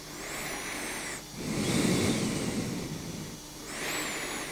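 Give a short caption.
A man breathing heavily and noisily in his sleep: two slow breaths in and out. Each in-breath carries a thin whistle that rises and falls, and each out-breath is louder.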